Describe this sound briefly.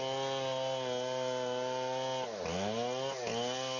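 A two-stroke chainsaw running at high revs as it cuts through a fallen log. The engine pitch dips briefly several times as the chain bites into the wood.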